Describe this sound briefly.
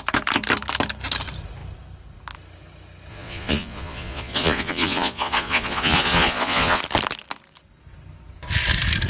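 A car tyre rolling over and crushing objects.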